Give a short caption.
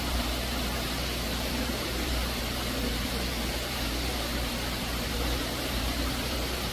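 Small artificial waterfall pouring over rocks into a glass fish tank: a steady, unbroken rush and splash of falling water, with a low rumble beneath it.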